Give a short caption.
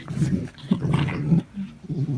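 English bulldog puppy growling in a run of short, low, rough growls while tugging on a shoe.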